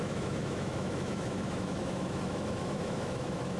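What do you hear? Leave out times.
Single-engine light aircraft's piston engine and propeller running with a steady drone during a landing approach.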